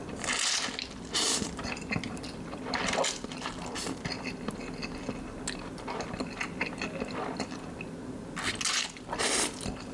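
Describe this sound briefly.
Instant noodles being slurped off chopsticks.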